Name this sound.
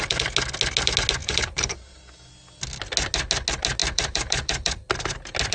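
typewriter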